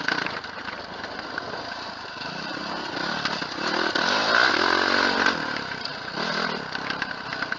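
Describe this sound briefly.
Quad bike (ATV) engine running steadily as it is ridden over a rough, bumpy dirt track.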